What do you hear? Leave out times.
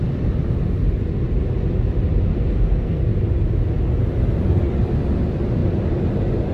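Ryko Thrust Pro car-wash dryer blowers blasting air over the car, heard from inside the car.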